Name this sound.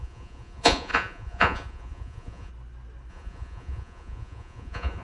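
kitchenware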